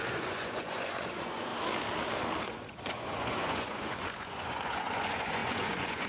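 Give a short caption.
Model train running on the layout's track: a continuous rolling rattle and motor whirr that swells and eases.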